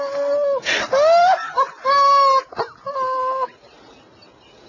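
A man laughing helplessly in high-pitched, drawn-out cries, each held almost on one note, four in a row with the second rising in pitch. The laughter dies down about three-quarters of the way through, leaving only faint room noise.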